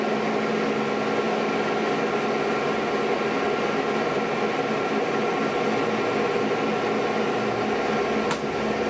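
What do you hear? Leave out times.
Old metal lathe running steadily, spinning a large disc in its chuck, a constant hum made of several steady tones.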